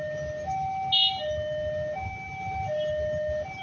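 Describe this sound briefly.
Indonesian railway level-crossing warning siren sounding from its horn loudspeaker.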